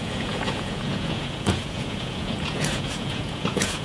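Mechanical pencil drawing a line along a plastic French curve on a paper strip: faint scratching with three soft ticks spread through it.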